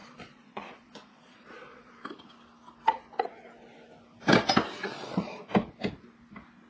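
Scattered clicks and knocks of hard objects being handled, with a cluster of louder knocks about four and a half to six seconds in, over a faint steady hum.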